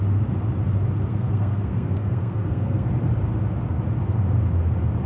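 Steady low rumble of a moving vehicle, like road noise heard inside a car.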